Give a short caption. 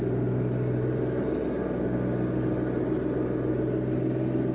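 Turbocharged John Deere 1025R's three-cylinder diesel engine running steadily under load as the tractor pushes snow with its front blade.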